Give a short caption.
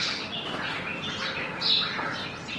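House sparrows chirping.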